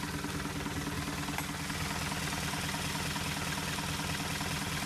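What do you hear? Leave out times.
Tractor engine running steadily with a fast, even pulse, heard close to the replacement PTO clutch being tested.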